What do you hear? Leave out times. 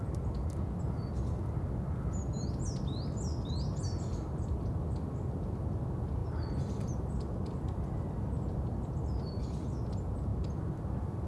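Small birds chirping and singing, in several spells of quick, short falling notes, over a steady low outdoor rumble.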